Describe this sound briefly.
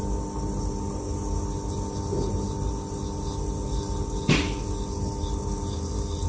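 Steady electrical and fan hum of a running laboratory muffle furnace heating at about 500 °C, several held tones over a low rumble.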